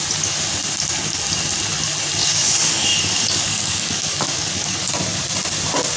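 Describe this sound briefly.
Gram-flour (besan) pakora batter deep-frying in hot oil in a wok.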